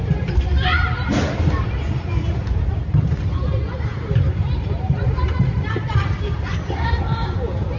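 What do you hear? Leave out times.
Indistinct voices in the background, coming and going in short phrases, over a steady low rumble with a few short low thumps.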